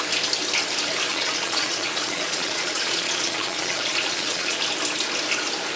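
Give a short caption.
Water running steadily in the wash tub of a Kuppet twin-tub portable washer.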